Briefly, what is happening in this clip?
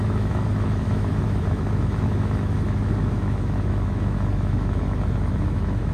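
Icon A5 amphibian's Rotax 912 four-cylinder engine and pusher propeller droning steadily, heard from inside the cockpit on the approach.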